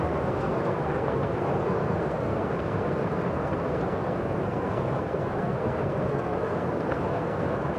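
Steady din of a crowded city street: crowd and traffic noise blended into one even wash that holds the same level throughout.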